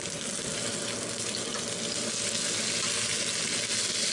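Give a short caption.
Daechang (beef large intestine) sizzling as it fries in hot oil in a nonstick frying pan.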